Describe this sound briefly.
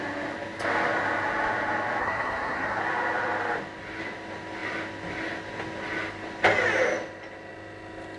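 CNC turret lathe running through its automatic cycle: steady motor and servo whine over mains hum as the carriage and turret move.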